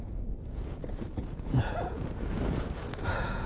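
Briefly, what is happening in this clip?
A man's short breaths and sighs.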